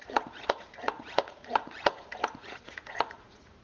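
Hand pump of a homemade two-litre pressure sprayer being worked in quick, even squeaky strokes, about three a second, stopping a little after three seconds in. The pumping pressurises the tank to push ATF through a hose into the automatic transmission.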